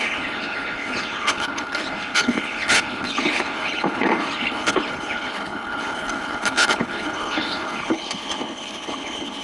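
Outdoor campsite ambience: faint bird chirps over a steady background hum of thin high tones. Two sharp clicks come close together about four seconds in.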